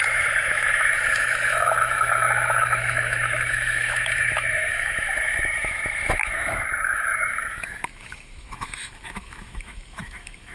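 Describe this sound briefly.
Knocks and bumps of a handheld waterproof camera housing.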